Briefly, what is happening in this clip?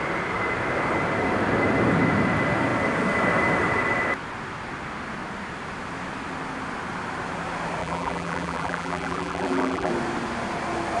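Airbus jet airliner engines with a steady rushing noise of storm wind. The noise swells as an airliner passes low overhead, with a thin high engine whine.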